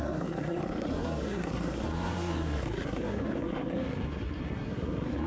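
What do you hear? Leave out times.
Kawasaki KX450 dirt bike's four-stroke single-cylinder engine running while the bike is ridden along a trail.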